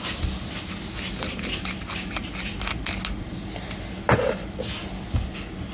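Small metal clicks and scratchy ticks from an Aspire vape tank being unscrewed from its battery mod and taken apart by hand, with one sharper click about four seconds in.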